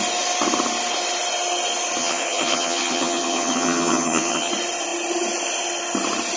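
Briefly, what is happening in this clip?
Miyako electric hand mixer running steadily at speed, its beaters whipping a foamy egg and sugar mixture in a stainless steel bowl: a steady motor whine over an uneven churning of the batter.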